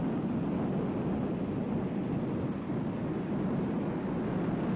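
Steady rushing noise of riding a bicycle beside a busy multi-lane road: traffic noise mixed with wind on the microphone, with no distinct events.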